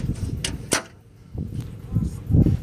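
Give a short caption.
Wind buffeting the microphone in uneven gusts, with a few sharp clicks.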